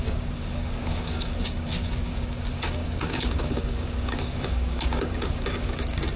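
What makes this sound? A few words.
hand handling parts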